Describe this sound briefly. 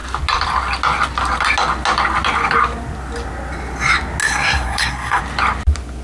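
Metal spoon beating eggs with chopped onion, chilli and coriander in a ceramic mug, clinking and scraping against the sides in quick, irregular strokes.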